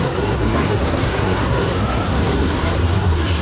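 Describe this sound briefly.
Freight train tank cars rolling past: a steady rumble and clatter of wheels on the rails.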